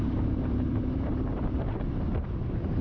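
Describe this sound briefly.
Bajaj Pulsar 150's single-cylinder engine pulling steadily under way as the bike gathers speed to about 60 km/h, with heavy wind buffeting on the microphone.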